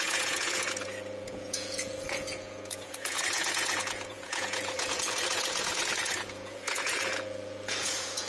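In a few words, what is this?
sewing machine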